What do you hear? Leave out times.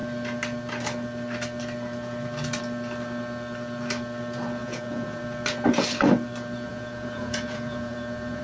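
Steady low electrical hum, with faint crackling and rustling of dry wicker strands being woven by hand; three louder crackles stand out, spread through the stretch.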